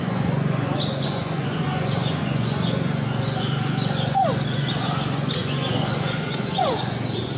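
Outdoor tropical woodland ambience: a steady high thin whine, faint scattered bird chirps, and two brief falling animal calls about two and a half seconds apart.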